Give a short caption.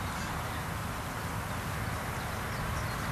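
Outdoor ambience: a steady low rumble.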